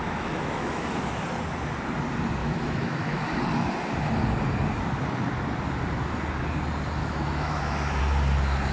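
Road traffic on a multi-lane road: cars and a city bus passing with steady tyre and engine noise. A heavy vehicle's low engine hum swells from about six and a half seconds in and is loudest near the end.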